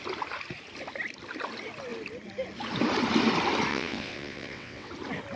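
Small lake waves lapping over a pebble shore, swelling as a wave washes in about three seconds in and easing off after.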